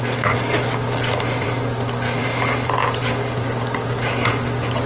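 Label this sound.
plastic case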